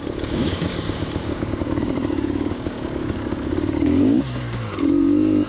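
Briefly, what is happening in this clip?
KTM enduro dirt bike engine being ridden off-road, its revs rising and falling continually with the throttle.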